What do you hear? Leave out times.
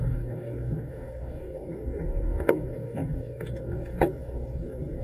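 A fishing boat's engine idling with a steady low hum, with a few sharp knocks on deck.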